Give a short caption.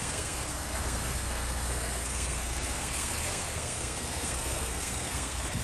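Water rushing and splashing past a moving excursion boat, with wind buffeting the microphone.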